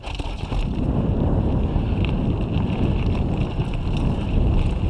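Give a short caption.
Mountain bike rolling fast down a dirt forest singletrack: wind rushing over the microphone, with the rumble and rattle of tyres and frame on the rough trail.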